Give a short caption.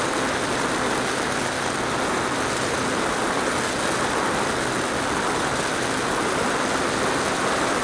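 Model aeroplane's motor and propeller running in flight, heard from on board with wind rush over the airframe.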